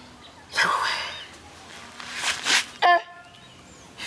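A man sobbing without words: two loud, breathy sobs, then a short high-pitched cry about three seconds in.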